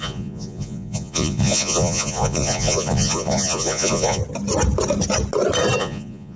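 Wire whisk beating a runny batter of eggs, yogurt, milk and melted butter in a metal mixing bowl: rapid wet clattering and scraping of the wires against the bowl, starting about one and a half seconds in and stopping shortly before the end.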